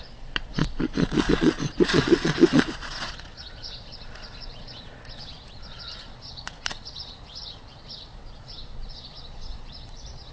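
A man laughing for about two seconds, then small birds chirping over and over in the background, with one sharp click about seven seconds in.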